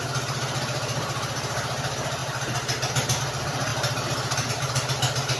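Boat engine idling steadily with a fast, even pulse, with a few light knocks about three seconds in.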